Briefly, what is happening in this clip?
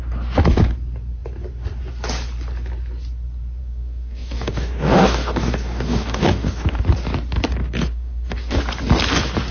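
Unboxing noises.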